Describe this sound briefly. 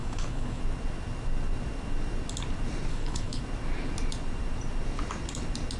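Computer keyboard keystrokes and mouse clicks, irregular and scattered, some in quick little runs, over a faint steady low hum.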